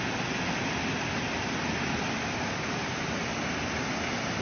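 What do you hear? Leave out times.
Small waterfall pouring over a granite rock face into a pool: a steady, even rush of water.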